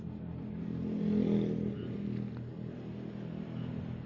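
A motor vehicle engine running, a steady low hum that swells to its loudest about one and a half seconds in, then eases back.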